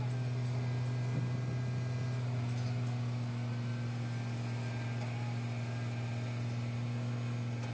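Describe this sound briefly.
Kato SR250SP rough-terrain crane's diesel engine running at a steady speed: a loud, even drone.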